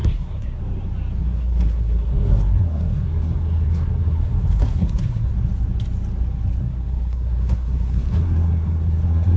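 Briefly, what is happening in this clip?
Car engine and road rumble heard from inside the cabin as the car creeps forward in slow traffic, with a few light clicks.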